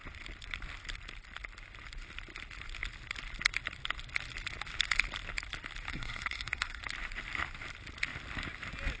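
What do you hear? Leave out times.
Skis sliding and carving over snow.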